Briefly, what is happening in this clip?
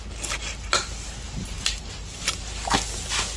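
Irregular sharp clicks and light taps of hand tools working at the cracked screen of an iPad Pro 11.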